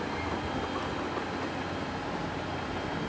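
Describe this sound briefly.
Heavy earthmoving machinery's diesel engine running steadily at a low pitch, with scattered metal clanks.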